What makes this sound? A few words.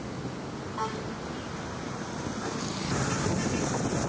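road traffic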